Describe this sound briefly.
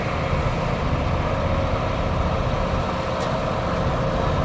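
Shantui DH17C2 crawler bulldozer's diesel engine running under load as it pushes dirt, a steady whine over a low rumble.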